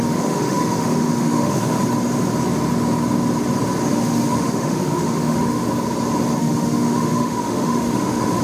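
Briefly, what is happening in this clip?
Cessna 404 Titan's twin turbocharged piston engines and propellers droning steadily, heard from inside the cockpit on final approach.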